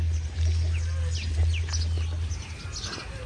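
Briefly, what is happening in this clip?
A group of piglets feeding on the ground, grunting and snuffling, with short bird chirps throughout.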